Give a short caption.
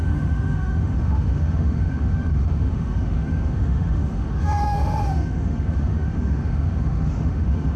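Airbus A380 cabin noise.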